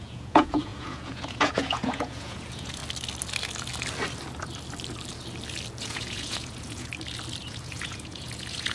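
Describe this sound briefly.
A stream of water pouring and splashing onto bare garden soil, with a few sharp clicks.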